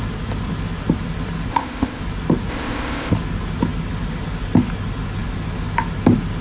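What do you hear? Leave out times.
Wooden rolling pin and round wooden rolling board (chakla) knocking and clicking as puri dough is rolled out and turned: irregular short knocks.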